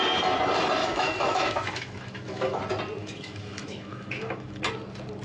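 Lit charcoal briquettes tumbling out of a folding metal charcoal chimney onto a metal fire pit's grate, clattering loudly for about two seconds, then a few lighter clinks as the last coals are shaken out.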